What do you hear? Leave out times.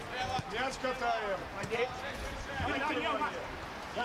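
Men's voices shouting and calling to one another across a football pitch during play, in short overlapping calls.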